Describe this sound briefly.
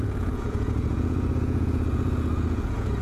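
Motorcycle engine running steadily at low revs, near idle, as the bike rolls slowly up to a stop in traffic.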